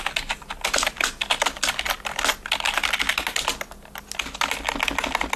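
Typing on a computer keyboard: quick runs of key clicks, with a short pause about three and a half seconds in.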